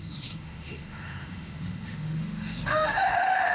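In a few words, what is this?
rooster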